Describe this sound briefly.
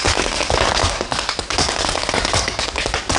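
Several tap dancers' shoes rapping out fast, dense rhythms on a wooden stage floor.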